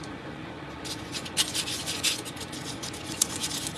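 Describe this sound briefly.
Hands rubbing and pressing over a sheet of parchment paper laid on a crinkled, gesso-coated paper page.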